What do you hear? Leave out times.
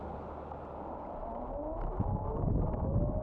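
Car and tyre noise as a car passes close by on the street.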